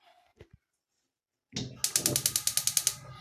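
Gas cooker burner being lit: the spark igniter clicks rapidly, about ten clicks a second for about a second, and a steady low hiss follows as the burner runs.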